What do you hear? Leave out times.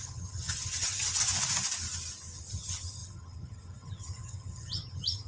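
A bird calling in quick, sharp repeated notes: a short run of three.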